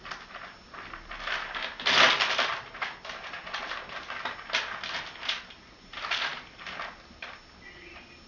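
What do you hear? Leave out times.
Two fancy rats scuffling.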